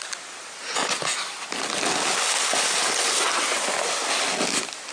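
Close handling noise of the camera moving over a cardboard box: two faint clicks at the start, then about a second in nearly four seconds of rustling and scraping with clicks, stopping abruptly near the end.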